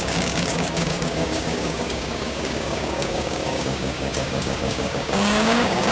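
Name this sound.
race car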